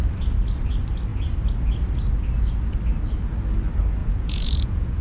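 A small bird calling: a quick run of short high chirps, then one louder, harsher call about four seconds in, over a low steady rumble.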